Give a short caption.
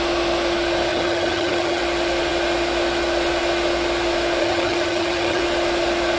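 Handheld iTeraCare terahertz blower running steadily on its first, warm setting: a hair-dryer-like rush of air from its small fan with a constant humming tone on top.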